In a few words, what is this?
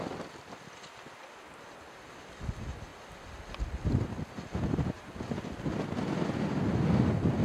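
wind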